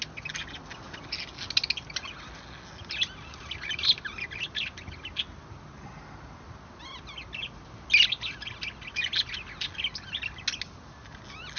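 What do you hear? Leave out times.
A flock of budgerigars chirping and warbling.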